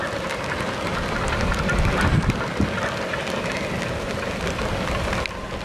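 Steady rain and wind noise on the microphone, with scattered drop clicks, over a distant narrow-gauge steam train running along the line.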